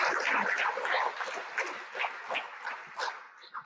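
A congregation applauding. The clapping is loud at first, then thins to scattered claps and dies away toward the end.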